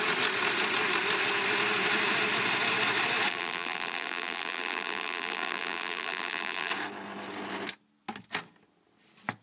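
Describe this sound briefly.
Parkside PTBMOD 710 B2 bench pillar drill's 710 W motor running at 500 rpm while a 12 mm twist bit cuts through 4 mm steel, chips curling off the bit.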